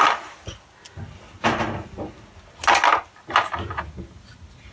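Small scissors snipping through paper drinking straws: a few sharp cuts, the loudest near the start and about three seconds in, with quiet handling of the straws between them.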